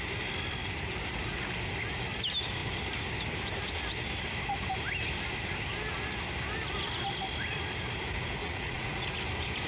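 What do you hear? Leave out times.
Steady high-pitched chorus of crickets in the evening.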